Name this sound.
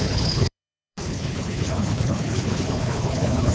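ambient noise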